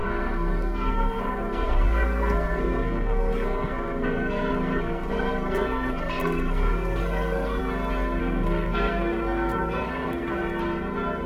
flintsbach, church bell
recorded june 6, 2008. - project: "hasenbrot - a private sound diary"
Flintsbach, Germany